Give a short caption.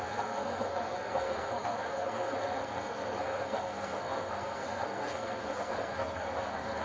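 Hot oil in a steel kadai hissing steadily, with Dettol liquid handwash still bubbling in it over a lit gas burner; the boil has mostly settled.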